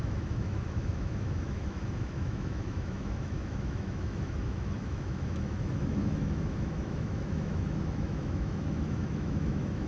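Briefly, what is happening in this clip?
Steady low rumble of a Boeing 787-9 airliner's jet engines and airflow.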